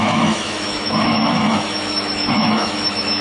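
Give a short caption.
Vacuum cleaner running steadily with a thin high whine over its hum, its hose nozzle being worked over a cat's fur.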